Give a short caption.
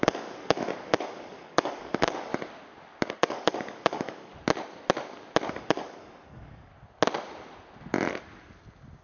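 A 49-shot consumer firework cake, Star Comet's 'Bandidos' (Art. 670), firing its shots in quick succession.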